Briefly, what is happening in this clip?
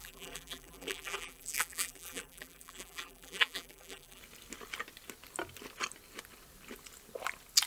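Close-miked chewing of air-fried lobster tail meat: irregular wet mouth smacks and clicks throughout.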